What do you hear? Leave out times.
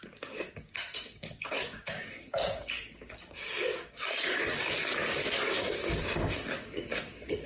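Close-miked wet chewing, smacking and sucking as meat is gnawed off a sauced sheep's head bone. The clicks and slurps are irregular.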